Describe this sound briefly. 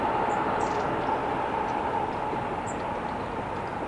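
Freight train's running noise fading away as it recedes.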